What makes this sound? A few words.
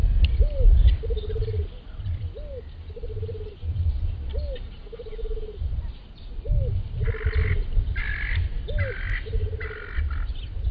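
dove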